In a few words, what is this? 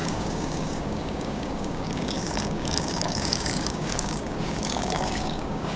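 pouring liquid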